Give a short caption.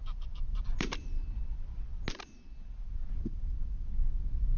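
Geese honking.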